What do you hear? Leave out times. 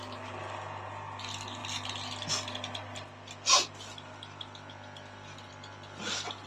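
The small spray pump of an Arnica Hydra Rain Plus washing vacuum runs with a steady low hum while priming. A handful of sharp water spits and drips come from the nozzle. It is pumping weakly.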